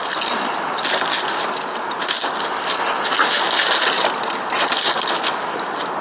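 A dog jumping and scrambling about in dry leaves: irregular bursts of metal jingling from its harness hardware, mixed with rustling leaves, in clusters a second or so apart.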